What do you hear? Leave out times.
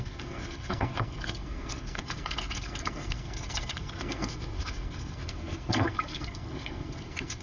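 Hand-cleaning a metal angle-grinder gear housing and its parts: cloth and brush rubbing and scrubbing in quick strokes, with a few sharp knocks of metal parts against a plastic tub and some sloshing of liquid.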